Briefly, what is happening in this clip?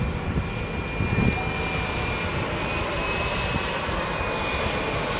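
Cessna 680 Citation Sovereign+ business jet on final approach with its gear down. Its two rear-mounted Pratt & Whitney Canada PW306 turbofans run steadily: a continuous rush of jet noise with a high, even whine over it.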